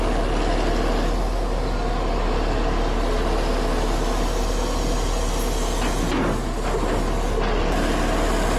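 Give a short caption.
Timber truck's diesel engine running steadily under way.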